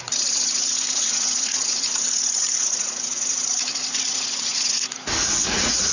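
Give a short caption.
Hand sanding with 180-grit sandpaper over polyester steel-putty filler on a wheel rim.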